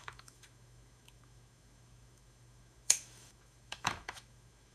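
Light clicks and taps of small craft items being handled on a table, with one sharp, loud click about three seconds in and a quick cluster of clicks a second later.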